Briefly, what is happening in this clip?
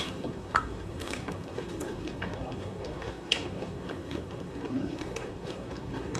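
Crunchy hard-shell corn tacos being bitten and chewed by two people.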